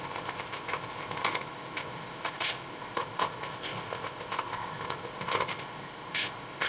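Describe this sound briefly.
Irregular sharp clicks and taps of a screwdriver working the screws on the side frame of an HP LaserJet Pro M278-M283 printer, metal and plastic parts clicking as the tip seats and turns.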